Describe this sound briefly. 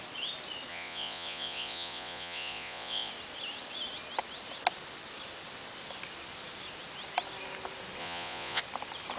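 A solitary miner bee buzzing in flight.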